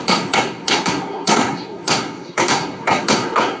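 Rapid, uneven series of sharp hammer blows on timber, about three or four a second, as the wooden frame of a stilt house is worked on. Faint voices underneath.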